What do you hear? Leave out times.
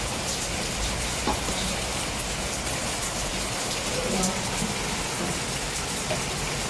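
Steady hiss of rain falling, with a few faint soft taps and rustles of dry leaves and paper being handled on a wooden floor.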